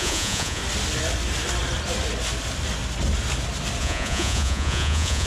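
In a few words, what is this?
wind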